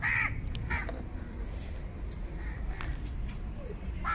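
Crows cawing: a loud caw just after the start, a shorter one about a second in, and another near the end.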